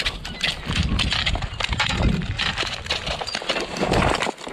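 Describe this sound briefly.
Irregular knocks and scrapes on concrete as a freshly landed salmon is hauled up the harbour slope in a landing net and thrashes on the ground. A low rumble runs underneath.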